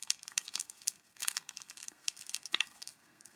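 Crinkly plastic toy blind-bag wrapper being crumpled and torn open by hand, an irregular run of crackles that thins out and fades near the end.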